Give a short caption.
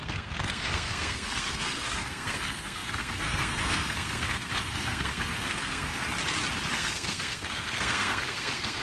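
Wind rushing over a phone held up through an SUV's open moonroof at highway speed, buffeting the microphone in uneven swells, with the vehicle's road noise underneath.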